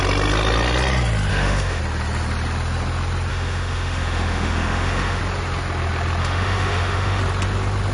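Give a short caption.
Bulldozer's diesel engine running hard and steady.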